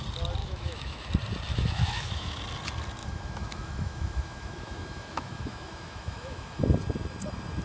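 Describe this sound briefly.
Electric RC drag car on a Tamiya FF03 chassis running a pull.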